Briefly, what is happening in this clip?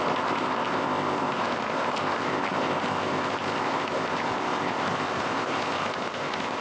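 Steady rush of a fast-flowing, rain-swollen creek mixed with falling rain, with many small drop ticks through it.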